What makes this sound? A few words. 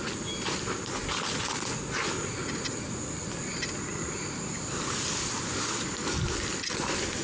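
parakeet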